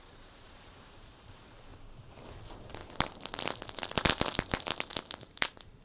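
Brothers Kitty Hawk ground novelty firework hissing as it throws sparks. About two and a half seconds in it breaks into a dense run of sharp crackling pops from its crackling stars, which stop shortly before the end.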